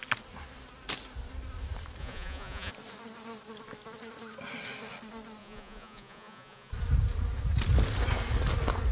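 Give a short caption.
Flies buzzing around a freshly killed goat carcass.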